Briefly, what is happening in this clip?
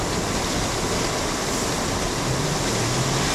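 GP38 diesel locomotives pushing a Jordan spreader through deep snow.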